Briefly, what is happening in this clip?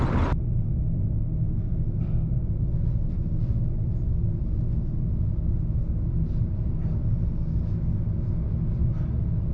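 City street traffic.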